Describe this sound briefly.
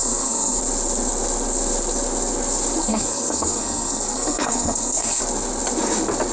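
Butter sizzling as it melts and foams in a hot nonstick frying pan: a steady high hiss that eases off gradually.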